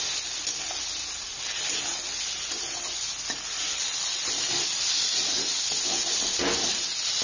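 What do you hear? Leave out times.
Cut okra sizzling as it fries in a steel pan, with a metal spatula scraping and knocking against the pan as it is stirred.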